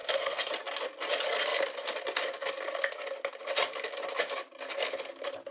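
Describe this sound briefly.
Thin plastic drink-bottle strips crackling and crinkling as they are handled and curled with scissors: a dense, irregular run of small clicks and rustles.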